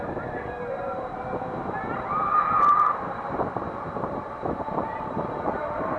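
Riders' voices shouting on a swinging flying-gondola ride over the ride's steady running rumble and rushing air. The loudest sound is a high-pitched yell about halfway through.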